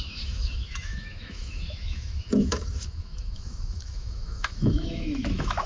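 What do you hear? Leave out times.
A small hooked fish splashing at the water's surface beside the boat.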